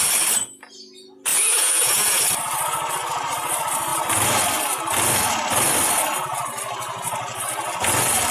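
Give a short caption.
Honda Vario 110 scooter's single-cylinder engine, run with the CVT cover off.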